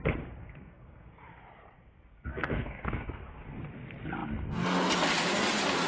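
A few sharp knocks and a scraping clatter. Then, about four and a half seconds in, a loud snowmobile engine revving hard as the sled is driven up loading ramps onto a pickup bed.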